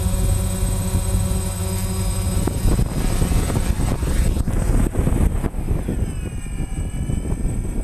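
DJI Phantom quadcopter's motors and propellers, heard from the GoPro mounted on the drone, landing: a steady multi-tone hum, then a rougher rushing sound from about two and a half seconds in as it comes down close to the ground. Near the end the motors wind down in falling pitch and cut off.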